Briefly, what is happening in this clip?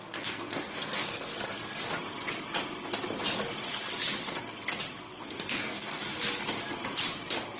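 Salt packing machine running, film drawn through its knurled sealing rollers: a steady mechanical hum with irregular sharp clicks.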